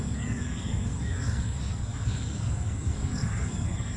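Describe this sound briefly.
Outdoor bird chorus: many short calls from several birds scattered throughout, over a steady low rumble and a faint steady high whine.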